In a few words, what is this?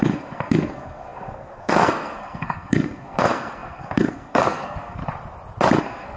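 fireworks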